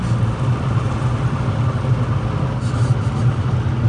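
Boat engine running steadily at trolling speed, a low even drone.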